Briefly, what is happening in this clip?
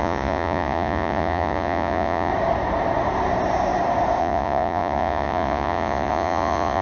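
London Underground Jubilee line 1996 Stock train running through a tunnel, heard inside the carriage: the steady noise of wheels on rail, with wavering high tones in it.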